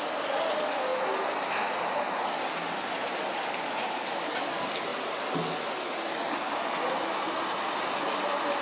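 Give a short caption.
Torrential tropical rain pouring down steadily, a dense, even hiss of heavy rainfall.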